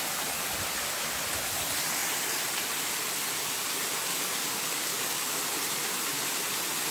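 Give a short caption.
Bigăr Waterfall: many thin streams of water falling over a moss-covered rock dome and splashing into the pool below, a steady rushing hiss.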